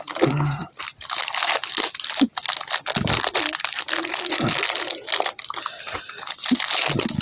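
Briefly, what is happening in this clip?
Thin clear plastic bags crinkling and crackling as hands work them open to get at small miniature figures: an irregular run of quick crackles and rustles.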